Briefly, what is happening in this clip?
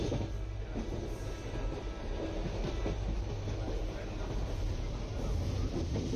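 Express train running at speed, heard from the coach doorway behind the WAP-7 electric locomotive: a steady rumble and wheel clatter over the rails with wind.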